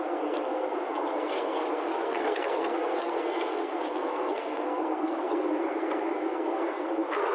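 Hyundai crawler excavator running steadily as it swings and lowers its bucket, with scattered light clanks and one louder knock near the end.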